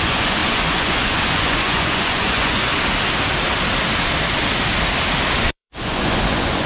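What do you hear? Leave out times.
Wachirathan Waterfall: the steady rush of a tall waterfall pouring onto rocks.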